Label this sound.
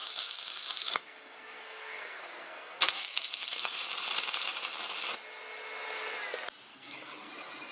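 power tool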